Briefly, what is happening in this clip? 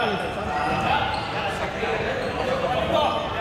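A basketball bouncing on a hardwood gym floor amid players' voices, echoing in a large sports hall.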